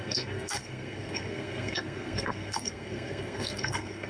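A person chewing a mouthful of soft egg noodles close to the microphone: faint, short wet mouth clicks and smacks scattered irregularly.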